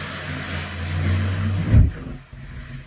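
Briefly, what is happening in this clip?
Argus pulse jet of a V1 flying bomb briefly firing on its test stand.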